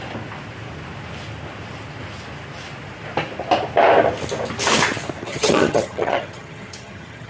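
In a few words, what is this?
plastic panel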